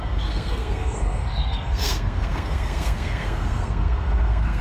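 Outdoor night ambience: a steady low rumble with two faint short bird calls in the first two seconds and a single sharp click about two seconds in.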